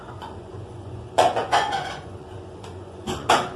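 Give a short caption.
Dishes and utensils being handled on a kitchen counter.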